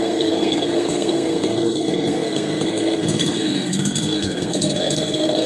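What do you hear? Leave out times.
Chainsaw running at high revs, cutting into the top of a tree trunk.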